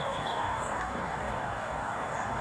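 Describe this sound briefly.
Steady outdoor street ambience, an even hiss-like background.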